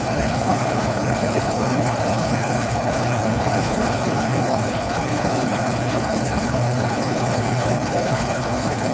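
Pressurised kerosene (Primus-type) stove burner running: a steady, unbroken rushing noise from the flame.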